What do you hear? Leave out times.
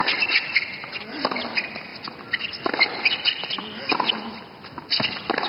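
Tennis rally on a hard court.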